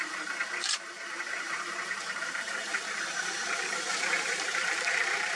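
Two sharp double clicks about five seconds apart, typical of a camera shutter firing, over a steady background hiss.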